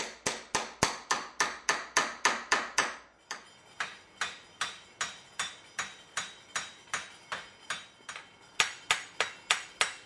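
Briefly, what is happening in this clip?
Small hammer peening the protruding tang end over a washer at the butt of a wooden knife handle.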